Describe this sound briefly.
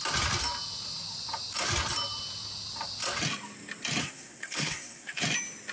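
Predator 212cc single-cylinder four-stroke engine being cranked by its recoil pull-starter.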